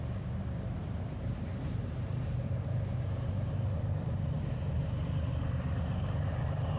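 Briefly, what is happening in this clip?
Engine rumble of the Norma-K III, a large party fishing boat, passing through the inlet under power.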